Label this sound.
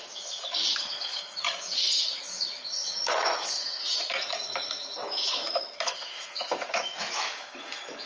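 wrench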